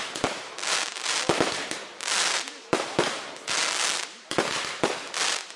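Aerial fireworks display: sharp shell bursts about every second, each followed by a swelling crackling hiss as showers of white glittering stars burn out. Near the end comes a quick cluster of several bangs.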